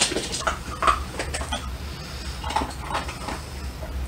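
A dog in the background making faint, scattered short noises, over a low steady hum.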